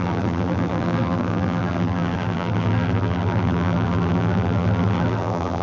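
Farm machinery engine running steadily during the grain harvest, a low hum over a constant noisy drone. The hum cuts off shortly before the end.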